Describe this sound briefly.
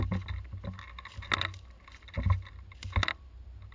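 Footsteps crunching through dry leaf litter, with irregular knocks and rustles of the gun-mounted camera being handled, over a steady low rumble.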